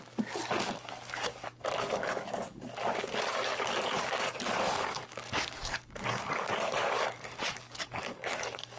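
Plastic packaging crinkling and rustling in the hands in irregular bouts as a package is opened.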